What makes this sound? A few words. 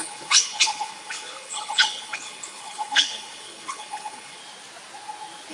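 animal chirps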